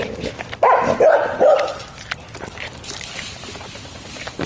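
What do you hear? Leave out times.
Dog barking.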